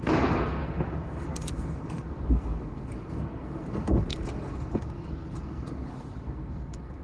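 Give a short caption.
Skoda car door being handled and opened.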